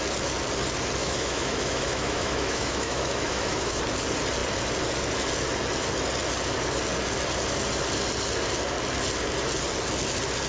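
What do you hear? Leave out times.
Stone slinger truck running steadily, its conveyor belt throwing 3/4-inch crushed stone in a continuous stream. The engine hum mixes with a steady rush of gravel landing.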